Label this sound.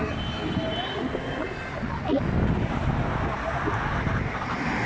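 traffic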